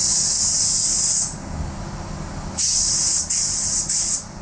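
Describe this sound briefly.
Compressed-air gravity-feed spray gun spraying epoxy primer onto steel truck rims, hissing in three trigger pulls.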